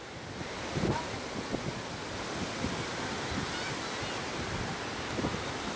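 Sea surf breaking and washing on the beach, a steady rush, with wind buffeting the microphone in a few low thumps.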